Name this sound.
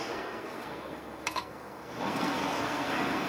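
pouring liquid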